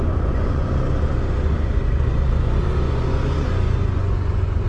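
Yamaha NMAX 155 scooter's single-cylinder engine running at a steady cruise, under heavy low wind rumble on the action-camera microphone.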